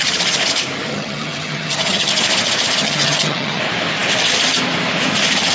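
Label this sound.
rubbing cloth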